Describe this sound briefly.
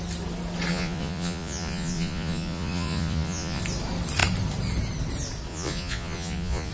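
Eating by hand from a steel plate: wet squelches as the fingers mix rice and dal, and quiet chewing, in many small scattered clicks.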